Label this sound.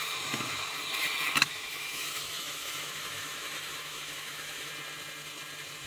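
hot air gun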